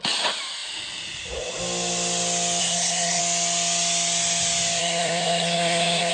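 Giraffe Tools 2,500 PSI electric pressure washer's motor and pump running with a steady hum, while water hisses from a 15-degree nozzle onto concrete. The motor winds down and cuts out right at the start, then starts up again about one and a half seconds in and runs steadily.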